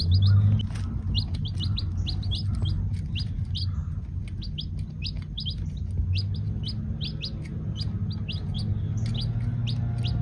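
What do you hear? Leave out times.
Baby chicks peeping.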